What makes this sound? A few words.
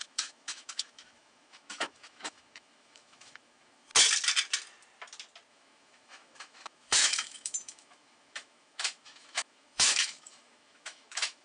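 air gun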